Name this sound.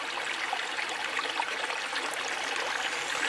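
stream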